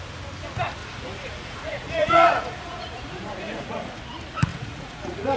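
Players and coaches shouting across a football pitch during play, with one loud call about two seconds in. A single sharp thud about four and a half seconds in, like a ball being kicked.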